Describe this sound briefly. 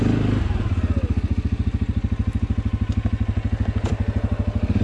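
ATV engine running at low revs with a steady, even pulse.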